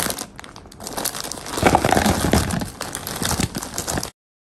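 Clear plastic bag crinkling as it is tipped and handled over a plastic storage container to empty out dried fruit, loudest about two seconds in. The rustling stops abruptly near the end.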